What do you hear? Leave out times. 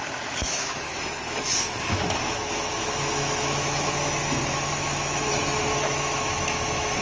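Iveco ACCO side-loading garbage truck with a Superior Pak body: its diesel engine runs throughout, with several short sharp air-brake hisses.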